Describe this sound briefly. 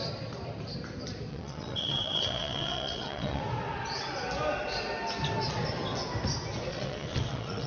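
Echoing sports-hall sound between volleyball rallies: players' voices and chatter, with a ball bouncing on the wooden court several times.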